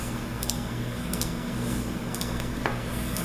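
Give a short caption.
A few sparse clicks of a computer mouse and keyboard.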